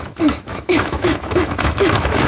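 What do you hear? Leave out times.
Green tissue paper rustling and crinkling as a present is unwrapped.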